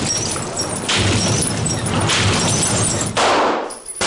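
Blast and glass-shattering noise: a dense crashing rush that surges again about a second in, at two seconds and near three and a half. Just before the end comes a sharp loud bang, a pistol shot into glass.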